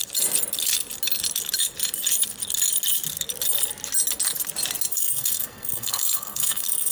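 Continuous metallic jingling and clinking, like a bunch of keys or small metal pieces being shaken, made of many small irregular clicks, which stops abruptly at the very end.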